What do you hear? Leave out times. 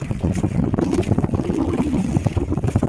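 Wind buffeting the microphone aboard a moving motorboat, a steady dense noise heaviest in the low range.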